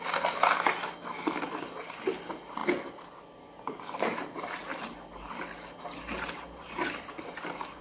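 A plastic stick stirring foamy dissolved washing-powder solution in a plastic basin, with soft irregular scrapes and taps. From about halfway, a thin stream of room-temperature water is poured slowly into the foam while the stirring goes on, diluting the mix into liquid soap.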